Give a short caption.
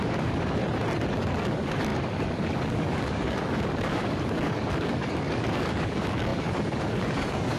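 Steady, loud wind buffeting the microphone held out of the window of a moving passenger train, over the train's running noise.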